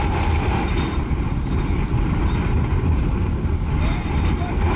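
Wind buffeting the microphone: a steady low rumble with a faint hiss of open-air noise.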